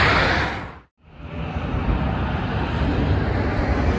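Steady outdoor road-traffic noise, a continuous rumble and hiss. It fades to a moment of silence about a second in, at an edit, and then comes back.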